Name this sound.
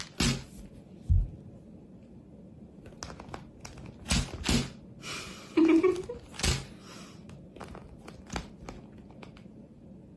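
lovebird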